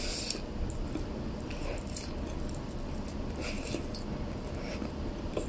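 Low steady room hum with a few faint, brief soft noises, about three of them.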